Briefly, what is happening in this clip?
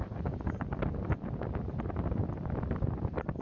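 Strong wind buffeting the microphone: a loud, gusty rumble that starts abruptly and stays heavy throughout.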